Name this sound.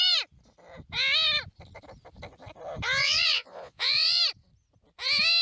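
animal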